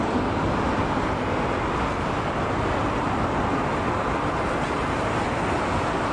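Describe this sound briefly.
Boeing 767 climbing out after takeoff, its twin jet engines making a loud, steady rushing roar.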